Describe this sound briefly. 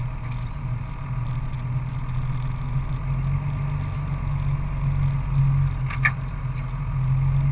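Off-road vehicle engine running steadily while driving along a dirt track, its pitch rising briefly a couple of times.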